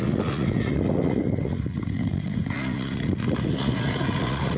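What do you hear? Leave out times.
Motocross dirt bike engines running hard around a dirt track, their pitch rising and falling over and over as the riders accelerate, shift and back off through the corners.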